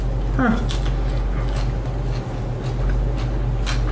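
A mouthful of crisp romaine lettuce being chewed: faint, irregular crunches over a steady low hum, with a sharper click near the end.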